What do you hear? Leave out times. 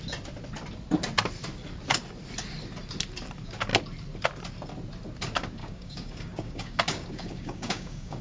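Chess pieces set down on the board and chess clock buttons slapped in rapid blitz play.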